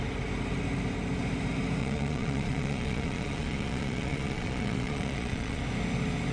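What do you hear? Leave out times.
Heavy diesel engines of a Liebherr mining excavator and a Komatsu 730E haul truck running steadily as the excavator digs and swings its bucket, a continuous low drone that shifts a little in pitch as the machine works.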